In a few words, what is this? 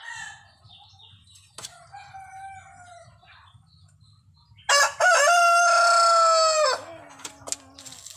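rooster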